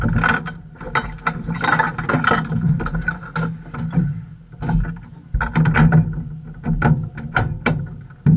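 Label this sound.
race car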